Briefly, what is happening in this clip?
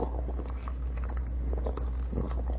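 Xylitol coated gum pellets being bitten and chewed: irregular crisp crunches of the candy shell breaking, with chewing sounds between them.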